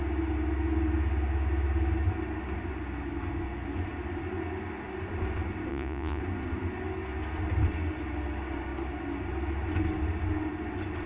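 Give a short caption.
Mini excavator's diesel engine running steadily while the hydraulics work the boom and bucket.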